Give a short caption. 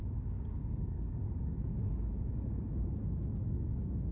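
Cabin noise of a Boeing 737 MAX 8 on final approach, heard from a seat beside the wing: a steady low rumble with a faint steady whine from its CFM LEAP-1B engines.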